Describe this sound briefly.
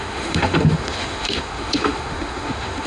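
Kitchen knife cutting into a pumpkin's rind and flesh: a series of short, irregular cutting sounds.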